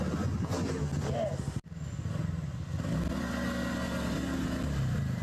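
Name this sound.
scooter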